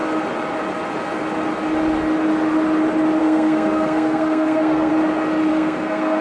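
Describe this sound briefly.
Airbus A321neo airliner's jet engines running as it moves along the runway.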